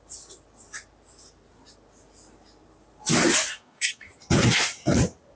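Soft shuffling footsteps in slippers, then cardboard boxes being set down and slid on the floor: one longer scrape about three seconds in, then a few short, loud scrapes and knocks a second later.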